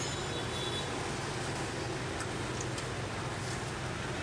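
Steady background din of street traffic with a low rumble, and a few faint clicks.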